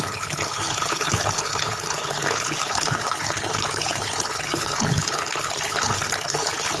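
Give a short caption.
Thin stream of water pouring steadily from a miniature hand pump's spout into a small basin and trickling over into a tank, with scattered small splashing ticks.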